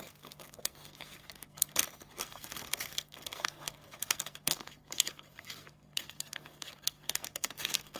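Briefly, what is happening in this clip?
Thin plastic packaging bags crinkling and crackling irregularly as small jewellery and hair accessories are handled and unwrapped.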